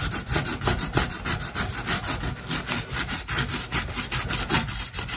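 Norwex Spirisponge scrubber rubbed back and forth on a bathroom sink countertop, quick even scrubbing strokes, several a second, working off a ring stain.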